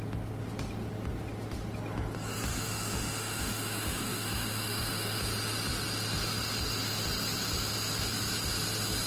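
Handheld laser welder firing on thin sheet metal: a steady hiss of the weld and its shielding gas starts about two seconds in and cuts off near the end. A steady low hum runs underneath.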